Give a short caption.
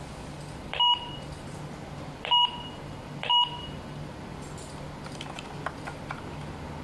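Keypad beeps of a KOMVOX GT60 walkie-talkie as its arrow buttons are pressed to step through the CTCSS/DCS code settings: ten short, identical beeps at irregular intervals.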